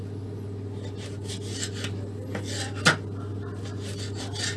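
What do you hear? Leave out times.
Kitchen knife cutting raw lamb belly on a plastic cutting board: scattered slicing rasps and light taps of the blade on the board over a steady low hum.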